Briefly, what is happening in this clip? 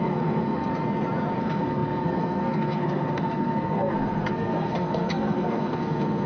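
Airliner cabin noise while taxiing: the jet engines at idle give a steady rumble with a constant high whine, under indistinct passenger chatter.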